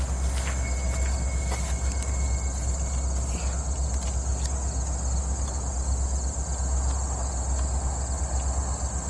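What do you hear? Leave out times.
A steady, high-pitched chorus of insects, such as crickets, calling in summer grass, over a steady low rumble.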